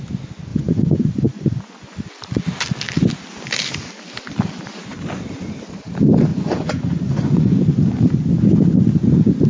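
Footsteps crunching on rocky ground, scattered at first with a few sharp clicks, then about six seconds in becoming a steady, continuous crunching.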